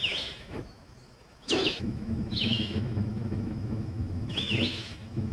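A small songbird calling faintly: four short, clear call notes, each a quick slide in pitch, spaced one to two seconds apart. A faint low rumble sits underneath from about a second in.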